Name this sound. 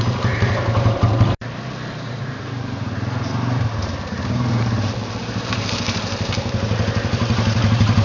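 motorcycle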